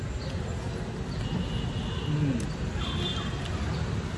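Steady low outdoor background rumble, with a few soft clicks and a brief low murmur about halfway through.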